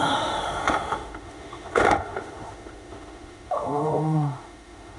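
Landing net being handled in a metal jon boat: a rustle, a light knock about a second in, then a sharp, loud knock about two seconds in as gear hits the hull. Near four seconds a man gives a short grunt.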